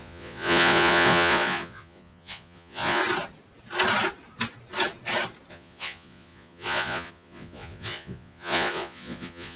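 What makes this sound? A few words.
sewing machine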